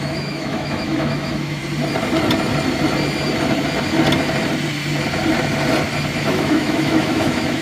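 JGAURORA metal-frame FDM 3D printer printing: its stepper motors hum in pitches that shift and break off every second or so as the print head moves, over the steady whir of its cooling fans.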